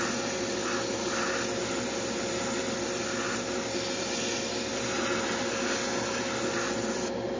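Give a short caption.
Spray booth extraction fan running with a steady hum and rush of air, while an airbrush sprays paint in short bursts.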